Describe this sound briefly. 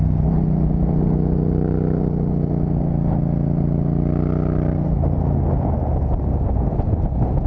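Yamaha MT-07's 689 cc parallel-twin engine running under way at riding speed, its note rising and falling several times as the throttle is opened and closed.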